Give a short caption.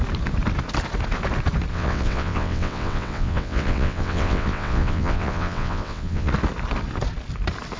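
Mountain bike descending a rocky dirt trail: tyres rolling and crunching over loose stones and roots, the bike clattering with many small knocks, over steady wind rumble on the microphone.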